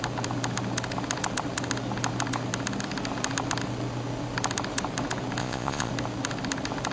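Light, rapid, irregular clicks and ticks of fingertips and nails pressing and tapping along the edges of a PET screen-protector film on an iPad, in two runs with a short pause about four seconds in. A faint steady hum runs underneath.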